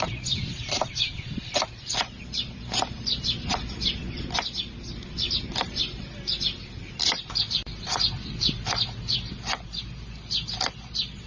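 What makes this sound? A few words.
bird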